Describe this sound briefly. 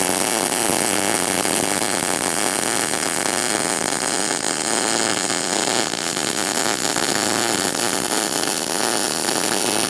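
MIG welding arc on 10-gauge plate, set to 19 volts and 232 inches per minute of wire.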